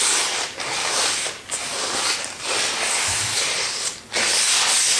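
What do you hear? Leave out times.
Paper towel rubbing an oil finish into an olive-wood tray: irregular scrubbing and rustling strokes of paper over the oiled wood and the paper sheet beneath.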